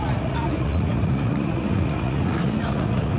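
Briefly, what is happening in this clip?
Low, steady rumble of slow-moving parade vehicle engines, under a continuous chatter of spectators' voices.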